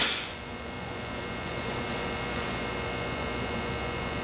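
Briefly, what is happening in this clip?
Stick-welding arc from a rod run on two car batteries through jumper cables in DC electrode-negative polarity, crackling and sizzling as weld beads are laid on steel brake rotors.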